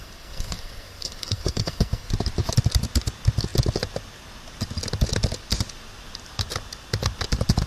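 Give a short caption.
Computer keyboard typing: runs of quick keystrokes with short pauses between them.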